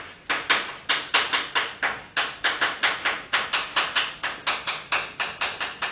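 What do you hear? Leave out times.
Chalk writing on a blackboard.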